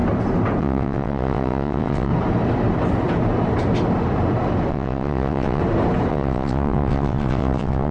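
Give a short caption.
Airbus A350 cabin noise in flight: a steady rush of airflow and engine hum, with occasional light clicks.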